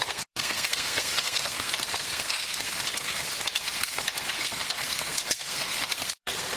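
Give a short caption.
Antique single-cylinder stationary gas engine running steadily, its flywheels and crank turning as it drives a small belt-driven thresher.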